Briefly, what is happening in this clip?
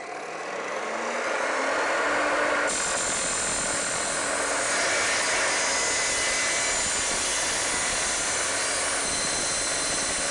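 Evolution R255SMS sliding mitre saw starting up, its blade spinning up with a rising whine.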